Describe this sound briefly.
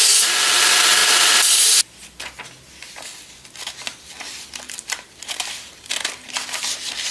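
Belt grinder running, with a small metal pommel blank pressed against the abrasive belt in repeated passes, so the grinding noise surges and eases.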